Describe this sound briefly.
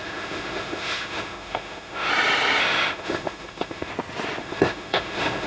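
Someone handling gear at a canvas swag.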